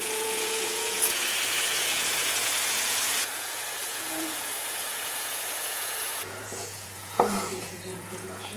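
Minced beef sizzling in a frying pan, loud for the first three seconds or so and quieter after. Near the end a wooden spatula knocks once against the pan and scrapes the meat out.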